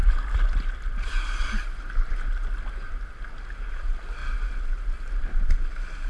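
Fast river current rushing and splashing right at the microphone, which rides just above the water, with a steady low buffeting rumble on the microphone throughout and a louder splash of water about a second in.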